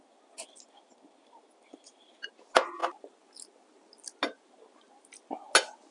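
Close-up eating sounds: noodles slurped and chewed, with scattered short mouth clicks and smacks. There is a louder sip from a bowl about two and a half seconds in. Wooden chopsticks clatter against a ceramic bowl, the sharpest click about five and a half seconds in.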